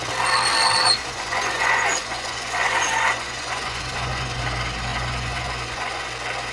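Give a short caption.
Lyman case prep center's small electric motor running with a steady hum, while .223 brass cases are pressed briefly onto its spinning chamfer and deburr tools.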